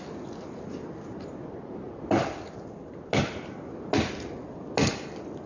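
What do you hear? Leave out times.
Chopping into a small tree with an axe.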